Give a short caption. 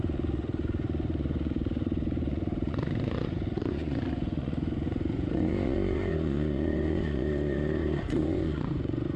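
KTM EXC four-stroke single-cylinder enduro bike engine running under load, its pitch rising and falling as the throttle opens and closes, with a few short knocks along the way.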